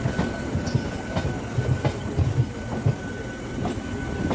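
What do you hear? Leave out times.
South Eastern Railway electric suburban local train (EMU) running on the rails, heard close up from its open doorway: a steady rumble of wheels and rail noise with irregular sharp clacks over rail joints and a faint, steady high whine.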